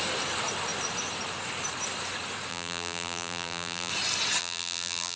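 Waves washing on a shoreline: a steady hiss of water that swells up over the last couple of seconds.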